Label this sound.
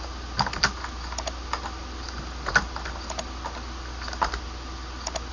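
keyboard and mouse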